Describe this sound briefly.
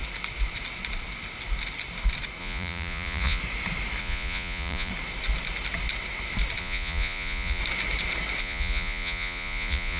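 Sand cart rolling over beach sand: irregular low bumps and knocks as it jolts over ruts and footprints, over a faint steady whir.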